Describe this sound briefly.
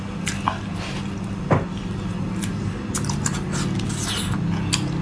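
Close, wet squelching of a soy-marinated shrimp being peeled by hand and chewed, with many small crackling clicks from the thin shell. A steady low hum sits underneath.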